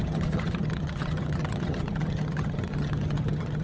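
Yamaha MT-07's parallel-twin engine, fitted with an Akrapovic titanium exhaust, running at a steady, unchanging pitch, with a dense scatter of small ticks from hailstones striking the helmet.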